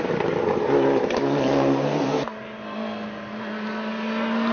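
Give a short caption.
Rally car engines revving hard through the bends of a tarmac stage, their pitch climbing and dropping again and again at gear changes and lifts off the throttle.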